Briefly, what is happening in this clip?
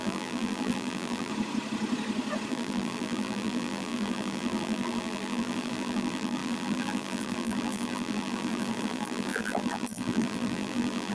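Steady low hum of room background.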